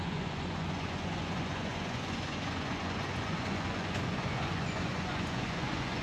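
A large coach bus running at idle close by, a steady engine rumble and hiss, with faint voices.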